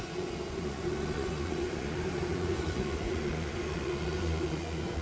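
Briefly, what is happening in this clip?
SL X60 electric commuter train pulling into the platform: a steady motor whine that sinks slightly in pitch as it slows, over a low rumble of wheels on rails that grows louder.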